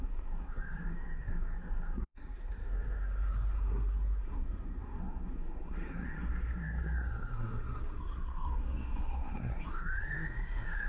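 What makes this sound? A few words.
siren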